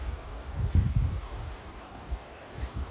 Soundscapes > Nature
Windy stormy atmosphere
atmosphere, country, farmlife, field-recordings, stormy, windy, winter